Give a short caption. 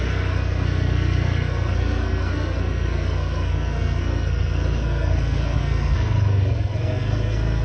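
Motor scooter's small engine running steadily at low riding speed, with a low wind rumble on the microphone.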